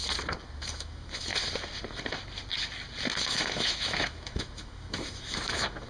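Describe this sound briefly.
Sheets of lined binder paper being handled and turned, rustling and crinkling in several short bursts.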